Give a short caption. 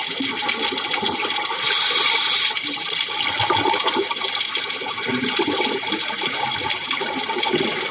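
Underwater sound of scuba breathing.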